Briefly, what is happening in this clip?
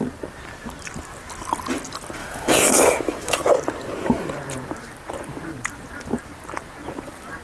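Eating by hand: quiet chewing and fingers working rice on a plate.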